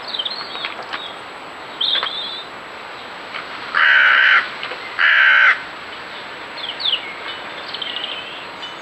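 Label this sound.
crow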